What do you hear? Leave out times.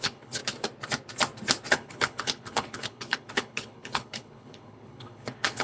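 A deck of tarot cards being shuffled by hand.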